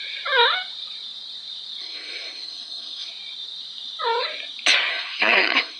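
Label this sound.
kitten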